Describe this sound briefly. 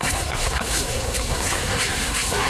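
Footsteps crunching in snow: many short, irregular crunches.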